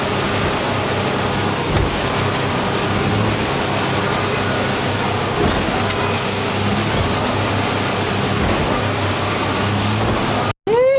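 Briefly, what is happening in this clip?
Steady rush of wind and water with a low engine drone from a sport-fishing boat running at speed on open ocean.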